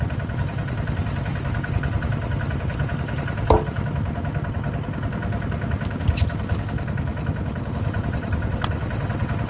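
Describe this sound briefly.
A small engine running steadily at idle, a constant low hum, with a few sharp knocks.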